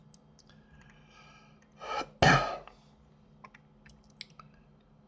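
A man clearing his throat once, about one and a half seconds in, in two quick pushes with the second louder. A few faint clicks of a computer mouse come before and after it.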